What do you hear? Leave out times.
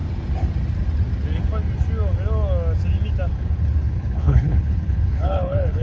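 Steady low rumble of movement and wind noise on a phone microphone carried on a moving bicycle.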